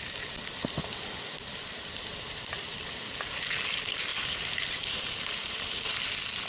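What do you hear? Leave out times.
Food sizzling in hot oil in a small frying pan, with occasional sharp taps and scrapes of stirring.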